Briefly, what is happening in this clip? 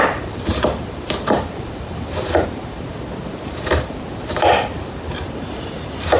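Kitchen knife chopping onion on a wooden cutting board: irregular knocks of the blade on the board.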